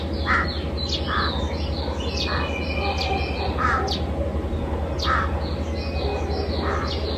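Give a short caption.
Several birds calling and chirping.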